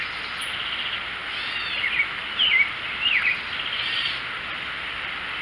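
Songbirds calling and singing: a string of short chirps and quick sweeping notes, two of them fast buzzy trills, over a steady outdoor hiss.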